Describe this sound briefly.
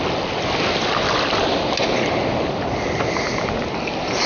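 Sea waves washing against a stone pier, a steady rushing noise, with wind buffeting the microphone and a few faint clicks.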